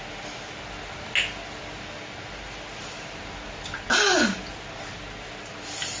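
A single sharp click nearly one and a half seconds in, then a short, loud groan whose pitch falls steeply, a grimacing reaction to the bitter taste of the bitters just swallowed, and a breathy exhale near the end.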